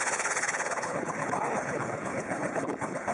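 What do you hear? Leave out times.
1909 Stanley Steamer Model R steam car pulling away hard, its steam exhaust chuffing in quick, even beats that speed up as it accelerates, like a train.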